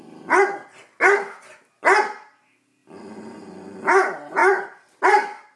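German shorthaired pointer growling and barking quite loudly: a low growl, then three barks, another growl, then three more barks. He is alarmed by a raw chicken foot that he is afraid to touch.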